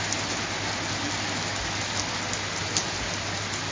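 Heavy rain pouring down on a wet road: a steady hiss, with a few sharper drop ticks about half a second and two and a half seconds in.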